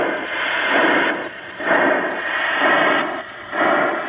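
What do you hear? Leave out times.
Sound system of a large-scale model steam locomotive: two long blasts of a chime steam whistle.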